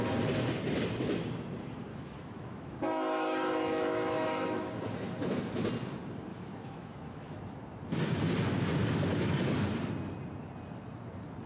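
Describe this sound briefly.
Diesel freight locomotive's multi-chime air horn sounding a long blast, a short one and another long one, a crossing signal, over the loud rumble and clatter of the passing train.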